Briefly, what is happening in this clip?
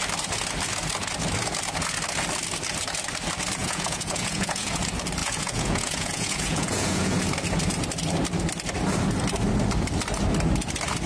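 Shredder machine crushing and breaking up material: a dense, continuous crackle of snapping and splintering.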